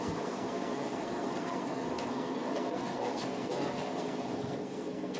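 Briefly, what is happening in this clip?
Steady mechanical hum of kitchen machinery, with a few light knocks as a knife works through a tuna loin on a plastic cutting board.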